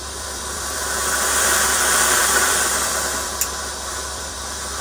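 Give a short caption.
Weijie 999 industrial gravity-feed steam iron, 1600-watt, hissing as steam jets out of all the holes in its soleplate.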